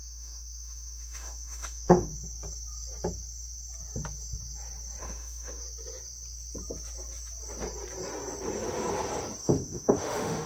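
Steady high drone of an insect chorus, with a sharp loud knock about two seconds in and lighter knocks and taps scattered after it. Near the end comes a scraping rustle as a corrugated roofing sheet is slid across wooden planks.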